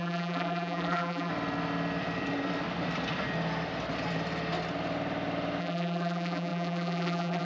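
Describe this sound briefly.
Kioti CK2610 compact tractor's three-cylinder diesel engine running steadily, its note shifting slightly now and then as it works.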